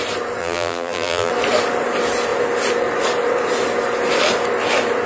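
Silicone spatula stirring and scraping dry-roasting vermicelli in a non-stick pan: faint, irregular scrapes and rustles over a faint steady hum.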